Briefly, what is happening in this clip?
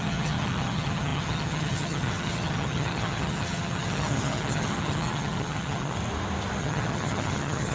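Outdoor ambience: a low steady rumble.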